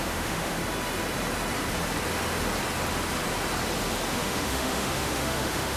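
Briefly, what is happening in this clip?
Steady rush of fast-flowing water, an even, unbroken noise.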